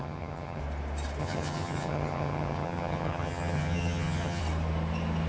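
Class 33 diesel-electric locomotive running at low power as it approaches slowly, a steady low engine drone that grows louder about three seconds in.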